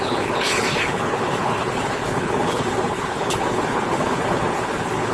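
Steady background noise, such as a running fan or machine hum, with a short high chirp about half a second in and a couple of faint ticks.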